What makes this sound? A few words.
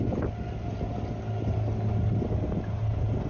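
boat engine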